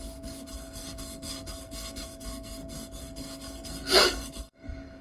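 Steel knife blade (Mora Companion 860) scraping in quick short strokes on a wet whetstone, about five strokes a second, as a dull patch near the edge is worked up to a polish. About four seconds in there is one louder brief rush, and then the scraping stops.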